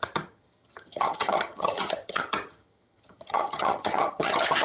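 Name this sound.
stacking cups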